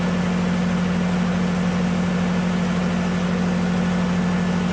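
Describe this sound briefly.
Steady low machine hum over a constant hiss, unchanging throughout.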